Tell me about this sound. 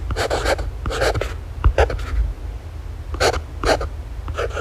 Sound effects > Objects / House appliances
Pencil scribbling/writing words